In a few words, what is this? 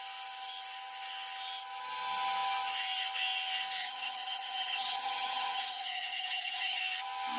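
power tool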